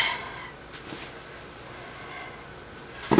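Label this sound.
cat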